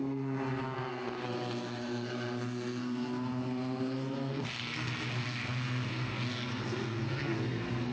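Two-cylinder engines of small Fiat 500-type race cars running hard on track, a steady buzzing engine note. The sound changes abruptly a little under four and a half seconds in.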